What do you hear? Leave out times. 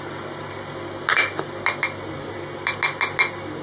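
Metal spoon clinking and tapping against a bowl and mug while cocoa powder and flour are spooned in for a mug cake. The clinks are sharp and come in quick groups of two to four.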